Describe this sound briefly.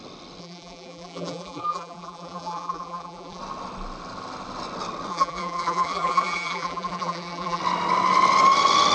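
Electric motors and geared drivetrains of scale RC crawler trucks whining as they drive. The first truck grows louder as it comes closer.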